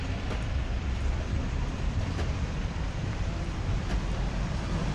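Steady city street noise: traffic rumble with a constant hiss, and a few faint ticks.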